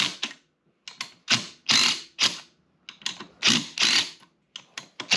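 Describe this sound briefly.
DeWalt 20V XR cordless impact driver with a T40 Torx bit hammering in a string of short trigger bursts, about a dozen, backing out the handlebar clamp bolts on a snowmobile's risers.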